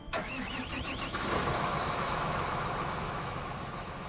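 John Deere row-crop tractor's diesel engine starting: a sudden catch, a wavering whine for about a second, then running steadily.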